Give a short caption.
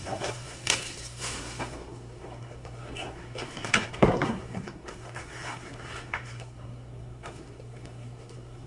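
Collectible packaging being opened and handled.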